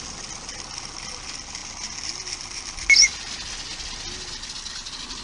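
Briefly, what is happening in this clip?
A small garden-railway train running on outdoor track, its wheels rattling along the rails.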